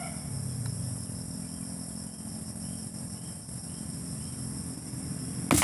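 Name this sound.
air rifle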